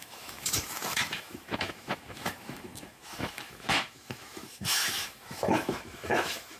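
A dog making a string of short vocal sounds and breaths, the sharpest about three and a half seconds in and another just before the end.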